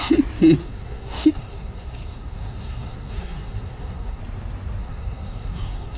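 A steady, high-pitched drone of insects such as crickets, with a few faint short chirps over it. A brief voice sounds in the first second.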